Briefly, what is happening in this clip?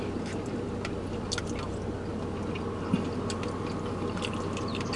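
Steady low hum inside a car cabin, with a few faint clicks and scrapes of a plastic spoon in a cup of soup as it is eaten.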